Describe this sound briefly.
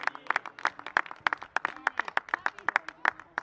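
Scattered applause from a small group of spectators.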